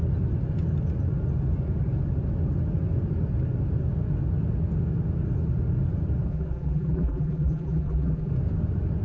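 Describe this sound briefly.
Airbus A330 jet engines at takeoff power, heard inside the cabin over the wing.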